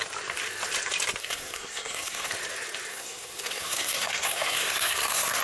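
Mountain bike coming down a rocky trail: tyres crunching over stones and the bike's frame and chain clattering, a quick run of small clicks and rattles that gets louder about five seconds in as the bike comes close.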